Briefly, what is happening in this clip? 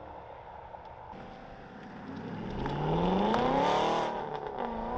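Three supercars accelerating hard away in turn.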